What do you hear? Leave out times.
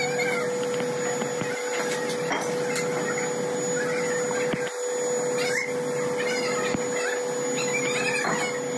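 Workshop machine running steadily with a fixed hum and a few light knocks.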